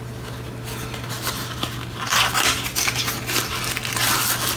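Small cardboard box being opened by hand, then its paper packaging rustled and torn. Quiet at first; from about two seconds in come crackles and rustling, with one sharp snap the loudest.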